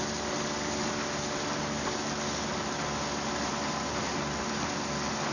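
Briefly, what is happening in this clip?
Outboard motor running steadily as the boat travels across choppy water, with wind noise on the microphone.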